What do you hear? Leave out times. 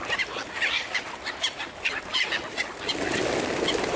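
Mallard ducks quacking among a mixed flock of birds calling and flapping as they crowd in for food.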